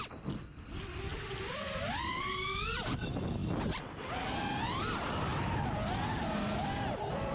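FPV quadcopter's four T-Motor F80 Pro 2200kv brushless motors spinning HQ 5x4.3x3 tri-blade props, a whine that rises and falls with the throttle, over wind rush. The throttle drops off briefly about half a second in, then the pitch climbs steadily before cutting again around three seconds in. The whine returns near the middle and warbles up and down during flips.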